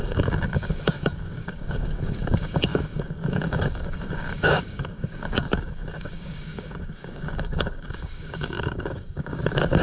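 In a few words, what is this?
paddle strokes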